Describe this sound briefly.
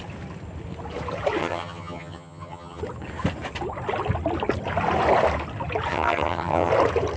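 River water splashing and sloshing as someone works through the shallows hunting for shrimp and small fish.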